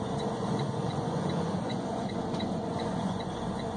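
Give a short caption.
Semi-truck running down the road, heard from inside the cab: a steady mix of engine and road noise.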